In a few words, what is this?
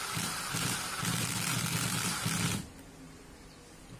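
cordless drill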